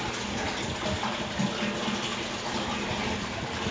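Aquarium water and air bubbles: a steady rushing, bubbling noise from the tank's circulation and air curtain, with a low steady hum underneath.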